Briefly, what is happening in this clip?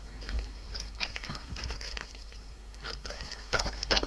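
German Shepherd dog chewing and crunching food close to the microphone: a dense run of irregular crunchy bites and wet chewing, with a few short pauses.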